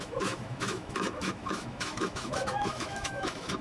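Breadcrumbs crackling and crunching in irregular little clicks as a slice of luncheon meat is pressed and turned in them by hand on a ceramic plate.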